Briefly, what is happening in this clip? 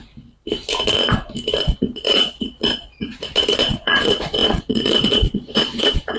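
Pestle grinding and knocking in a mortar, crushing peppercorns and garlic into a spice paste: irregular clinks and scrapes, many of them with a slight ring.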